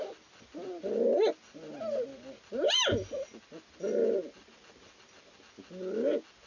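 Three-week-old puppies whining and grunting in a string of short calls while they wrestle, with one loud yelp that rises and falls in pitch about 2.5 seconds in.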